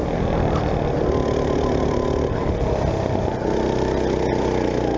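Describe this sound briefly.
Go-kart engine heard from on board, working hard through a lap: its pitch drops as the kart slows for corners and climbs again on the straights, several times over.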